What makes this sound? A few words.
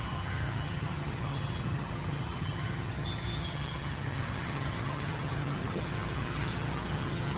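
traffic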